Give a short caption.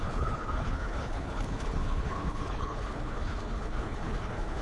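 Electric bike riding along.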